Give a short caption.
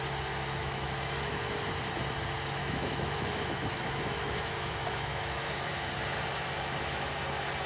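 Bobcat S220 skid-steer loader's diesel engine running as the machine drives and maneuvers.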